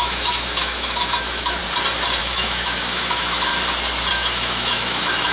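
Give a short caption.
Screw and foam washer assembly machine running: a dense, rapid clicking and rattling of small parts over a steady hum.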